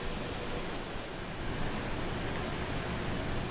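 Hot oil sizzling in a steady, even hiss as a batch of matchstick french fries deep-fries.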